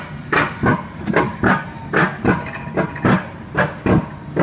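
Alpine coaster sled being hauled up the lift section of its metal-rail track, clacking about twice a second over a low steady hum.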